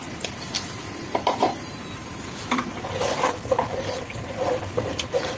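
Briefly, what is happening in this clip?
A wooden spoon stirring a thin herb stew in a metal pot: liquid sloshing with scattered knocks and scrapes of the spoon against the pot. It opens with the last of a pour of water splashing into the stew.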